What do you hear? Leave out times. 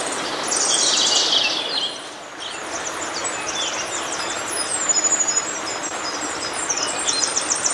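Forest ambience: birds singing over the steady noise of falling water from a waterfall.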